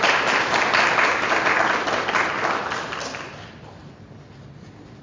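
Small audience applauding, the clapping dying away about three and a half seconds in.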